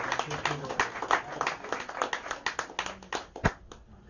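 Small club audience applauding, the clapping thinning out and dying away, with a last louder sharp clap or knock near the end and a few voices among it.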